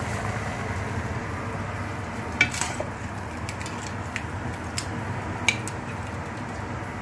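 Metal serving spoon clinking and scraping in a stainless steel pan as cooked razor clams in their shells are dished onto a plate. A few sharp clinks stand out, the loudest about two and a half seconds in and another about five and a half seconds in, over a steady low hum.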